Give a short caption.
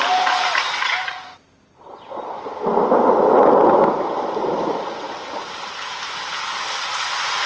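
Rain falling on water.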